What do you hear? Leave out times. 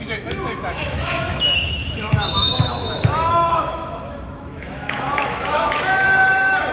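Indoor volleyball play in a gymnasium: players shouting calls and chatter, echoing in the hall, with sharp smacks of the ball being served and passed.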